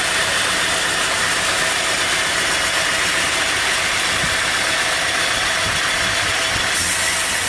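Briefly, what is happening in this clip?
Band sawmill running, its blade sawing lengthwise through a squared teak log: a steady machine drone.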